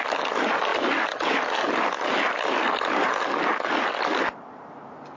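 A steam iron scraped fast along a gravel path, a loud continuous gritty scraping that cuts off suddenly about four seconds in, leaving a low steady hiss.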